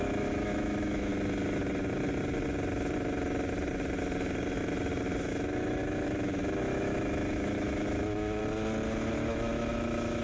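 Kawasaki Ninja sport motorcycle's engine running under the rider while cruising on a street at a steady, moderate throttle. Its pitch dips and rises slightly a few times as the throttle is eased and opened.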